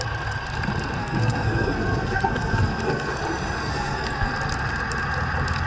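Steady underwater noise picked up by a diver's camera: a low hum under a hiss, with faint scattered clicks.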